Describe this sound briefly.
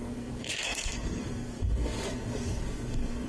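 Small plastic LEGO Technic pieces clicking and rattling as they are picked from the table, handled and fitted together, in a handful of short, sharp bursts.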